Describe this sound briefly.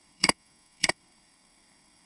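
Computer mouse clicks.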